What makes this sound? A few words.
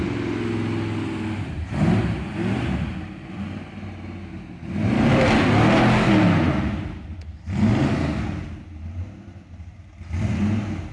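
car engine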